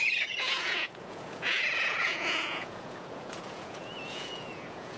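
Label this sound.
seabird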